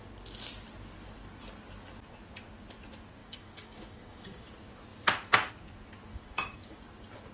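Cutlery and glassware clinking against dishes at a meal table: two sharp clinks close together a little past halfway and a third about a second later, with faint small ticks in between.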